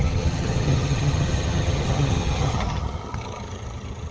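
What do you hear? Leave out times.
Peugeot 2008's 1.6 diesel engine revving hard under load as the front-drive car, on Grip Control, pushes through deep loose sand.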